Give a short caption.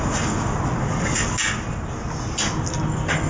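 Wire cooking grate of a charcoal kettle grill being handled in the bowl, knocking and clanking against the kettle in about seven short, sharp hits spread irregularly.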